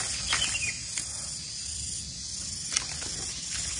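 Hand pruning shears snipping durian twigs: a few light clicks and one sharper snap about three seconds in, over a steady high hiss.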